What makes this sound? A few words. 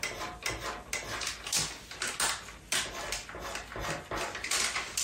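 pastel pencil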